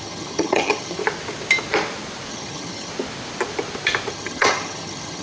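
AA batteries being pressed into a plastic toy's battery compartment: a string of light clicks and knocks as the cells go in against the metal contacts, with one sharper snap about three-quarters of the way in.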